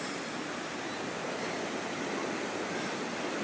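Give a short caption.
Ocean surf washing steadily.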